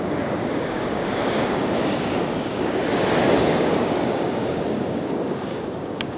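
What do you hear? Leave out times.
Sea waves breaking on the beach.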